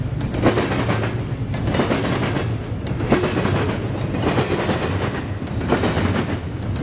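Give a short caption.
Double-stack intermodal container train rolling past close by, its well-car wheels beating a regular clickety-clack over the rail joints over a steady rumble.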